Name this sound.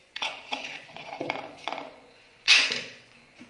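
slime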